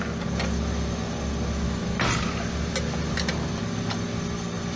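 Two sharp metal knocks, one at the start and one about two and a half seconds later, from hand work on drum brake shoe hardware, over a steady low hum.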